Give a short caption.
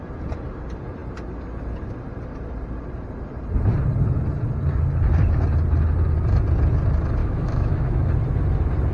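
Cockpit noise of an Embraer E175 rolling out on the runway just after touchdown.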